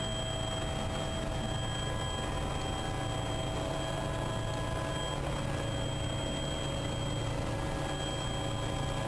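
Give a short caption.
Helicopter cabin noise in flight: a loud, steady drone of engines and rotors with high, steady whine tones over a low throb.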